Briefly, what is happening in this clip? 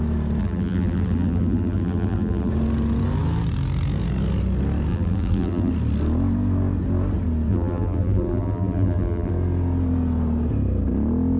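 ATV engine running under way, its pitch rising and falling repeatedly as the throttle is opened and eased off.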